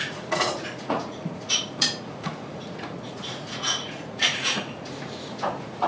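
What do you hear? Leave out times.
Light, irregular clinks and taps of tableware: ceramic dishes and utensils being set down and handled, a few ringing briefly.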